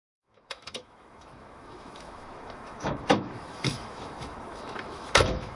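After a brief silence, a couple of clicks and then several sharp knocks and bangs of a door, the loudest and heaviest thud about five and a half seconds in, over a rising rush of wind and handling noise.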